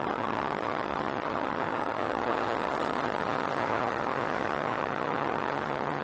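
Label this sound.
road traffic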